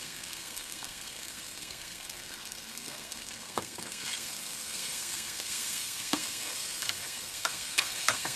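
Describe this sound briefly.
Flat noodles with bean sprouts and scallions sizzling on a flat steel griddle, a steady hiss.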